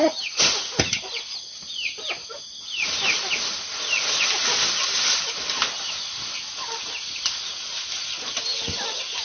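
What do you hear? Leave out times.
Chickens clucking, with many short, high, falling peeps and frequent clicks and rustling.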